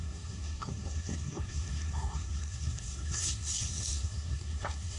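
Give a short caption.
Hens clucking softly close to the microphone.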